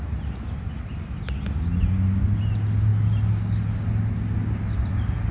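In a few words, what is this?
vehicle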